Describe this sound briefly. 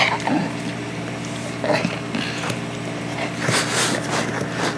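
Dog chewing and gnawing on a ball, in irregular bursts of mouthing and breathing noises, with a steady low hum underneath.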